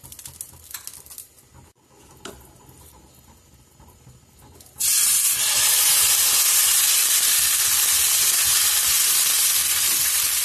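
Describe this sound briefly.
Kallappam (appam) batter sizzling on a hot dosa pan.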